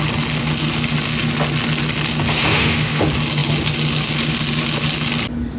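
Stir-fried noodles sizzling in a nonstick frying pan as they are stirred with a wooden spoon, over a steady low hum. The sizzle cuts off suddenly near the end.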